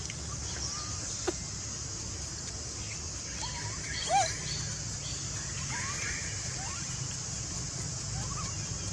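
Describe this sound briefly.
Outdoor woodland ambience: a steady high hiss.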